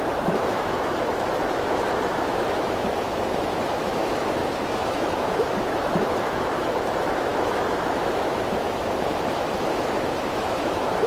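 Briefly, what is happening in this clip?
River water rushing steadily, a constant even flow noise with small gurgles now and then.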